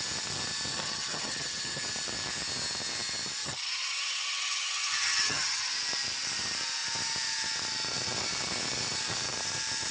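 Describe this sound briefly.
Angle grinder with an abrasive cut-off disc cutting into the copper windings of a tile-cutter armature: a loud, steady grinding noise over the motor's high whine.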